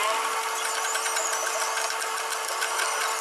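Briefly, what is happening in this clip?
Kitchen knife shredding cabbage on a wooden cutting board: a run of quick, crisp cuts and taps of the blade on the board, over a faint steady hum.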